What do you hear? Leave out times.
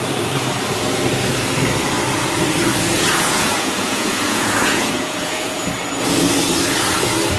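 Vacuum cleaner running steadily while hoovering a Newfoundland dog's thick coat.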